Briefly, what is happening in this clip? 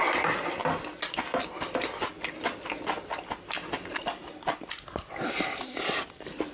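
Close-up eating sounds: chewing and slurping mouthfuls of stir-fried rice and ramen, with a wooden spoon clinking and scraping in a stainless steel bowl.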